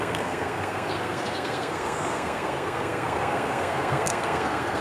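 Steady outdoor background noise, like distant traffic, with a bird's short run of quick high chirps about one and a half seconds in.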